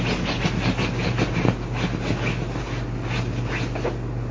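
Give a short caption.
Dachshund burrowing its head into a cushion and rolling over in soft bedding.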